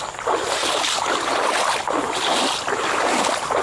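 Footsteps wading through shallow marsh water and tall wet grass, a splash and swish with each step at a steady walking pace.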